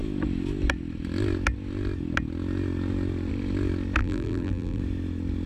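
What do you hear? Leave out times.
Dirt bike engine running hard at high, steady revs.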